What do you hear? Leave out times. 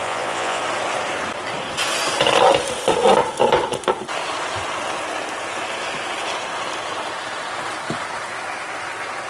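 Spicy stir-fried pork sizzling steadily in a large granite-coated pan.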